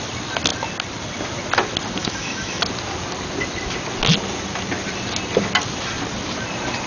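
Scattered faint clicks and ticks with one sharp knock about four seconds in: handling noises around the riding mower's engine, which is not running.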